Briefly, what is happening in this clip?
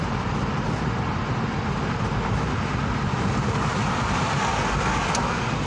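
Steady road and engine noise inside a car's cabin while it travels at freeway speed.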